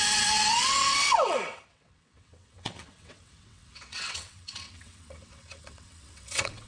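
Pneumatic cut-off tool's wheel spinning at full speed with a high whine for about two seconds, cutting through the CV boot band clamp, then spinning down with a falling whine once the trigger is released. A few light knocks follow.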